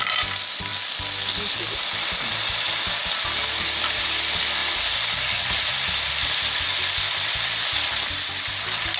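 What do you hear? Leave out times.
Clams and grilled prawns sizzling in hot olive oil in an enamelled pan.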